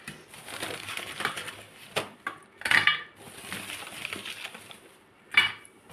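Kitchen handling sounds: crinkling and rustling with scattered clinks and knocks of dishes, a louder crinkly burst about two and a half seconds in and a sharp knock about five and a half seconds in.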